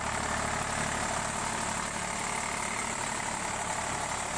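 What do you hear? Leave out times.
Eicher tractor's diesel engine running steadily as it pulls a cultivator through the soil.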